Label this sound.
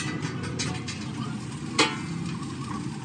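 hammer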